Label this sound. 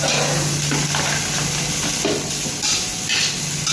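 stir-frying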